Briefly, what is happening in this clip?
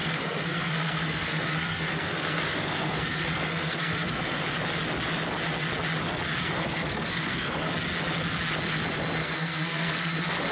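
Multirotor drone's motors and propellers humming steadily at close range, picked up by the camera riding on the drone.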